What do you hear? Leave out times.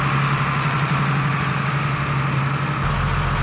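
New Holland TM165 tractor's diesel engine running steadily.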